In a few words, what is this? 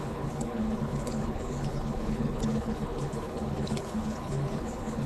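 ambient drone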